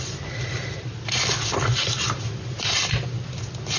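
Paper rustling as a hardcover picture book is handled and its pages turned, with a few light knocks near the end.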